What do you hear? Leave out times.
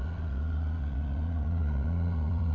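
Triumph Tiger 850 Sport's 888cc inline-triple engine idling steadily just after starting, heard through its stock silencer.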